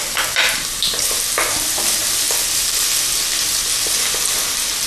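Minced garlic sizzling in hot cooking oil in a wok. Several light knocks of a wooden spatula against the bowl and pan come in the first couple of seconds as the garlic is scraped in and stirred.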